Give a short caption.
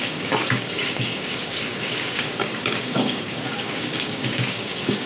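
Wooden rolling pin rolling dough out thin on a granite countertop: a soft, even rubbing, with a few light clicks and knocks scattered through.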